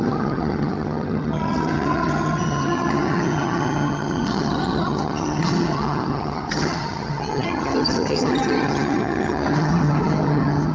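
Voices talking in a large, echoing sports hall, with two sharp hits of a badminton racket on a shuttlecock about a second apart near the middle.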